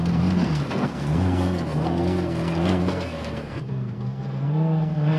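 Off-road dune buggy engines revving hard, the pitch rising and falling as they accelerate over dirt, with a short drop about a second in. From about four seconds in, a steadier engine note climbs slightly and then holds.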